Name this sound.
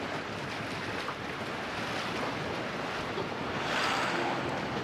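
sea waves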